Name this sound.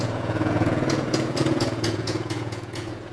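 motorcycle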